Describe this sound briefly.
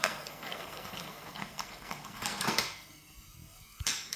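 Battery-powered toy train's small electric motor and plastic gears whirring steadily as it runs along wooden track, with a fast ticking from its drive.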